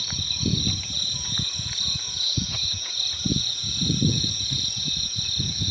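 A steady, high-pitched insect chorus of crickets, with irregular low rumbles under it.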